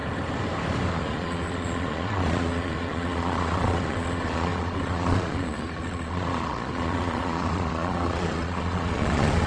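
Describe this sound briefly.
A 1999 NovaBus RTS transit bus's Cummins ISC straight-six diesel heard from on board, running with rattles and clunks through the body.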